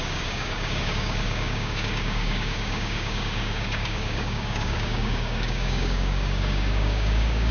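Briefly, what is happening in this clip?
Heavily loaded Hoa Mai log truck's diesel engine running steadily at low revs as it crawls down a steep dirt track.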